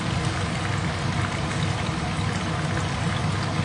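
Pieces of food frying in hot oil in a stainless steel pan: a steady sizzle full of fine crackles, over a steady low hum.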